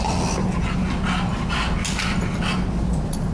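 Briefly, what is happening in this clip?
English bulldog panting, a run of short, irregular breaths, over a steady low hum.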